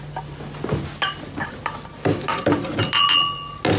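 Two stemmed wine glasses clinking together and being set down on a table: a run of sharp clinks and knocks, one of which rings on briefly a little after three seconds in.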